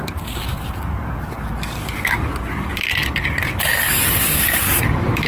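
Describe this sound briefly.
Aerosol spray-paint can hissing as paint is sprayed onto dried hydrangea heads: long sprays broken by brief pauses.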